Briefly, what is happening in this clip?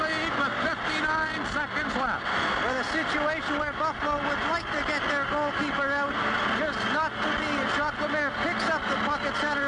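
Hockey arena crowd cheering steadily after a home-team goal, with many pitched calls that rise and fall through the din. The sound is heard as old TV broadcast audio.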